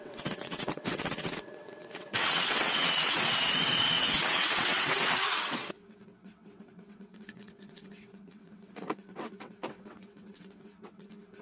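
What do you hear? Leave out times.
Arc welding a metal washer onto a bolt held in a vise: two short bursts of crackle.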